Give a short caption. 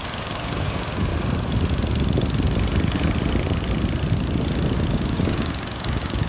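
A small engine running steadily, its low rumble unbroken.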